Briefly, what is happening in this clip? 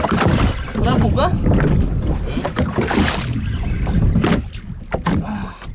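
Wind buffeting the microphone and choppy sea water slapping against the hull of a small open boat, with frequent irregular knocks.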